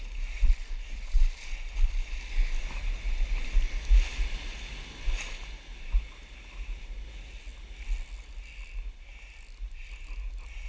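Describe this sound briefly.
Shallow ocean surf sloshing and lapping around a wading angler, with frequent low thumps of water and wind buffeting against the microphone.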